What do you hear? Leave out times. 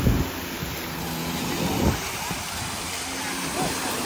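Small waves washing up the sand, with wind buffeting the microphone.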